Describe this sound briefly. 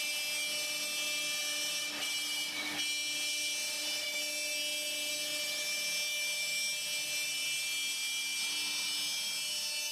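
Laguna Swift CNC router's spindle running with a steady high whine while its bit cuts lettering into half-inch plywood, over the even rasp of the cut.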